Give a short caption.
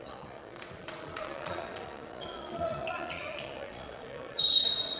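Basketball bouncing on a hardwood gym court, with voices echoing through the large hall. A few short high-pitched sounds cut through.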